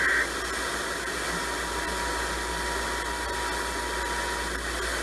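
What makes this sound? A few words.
radio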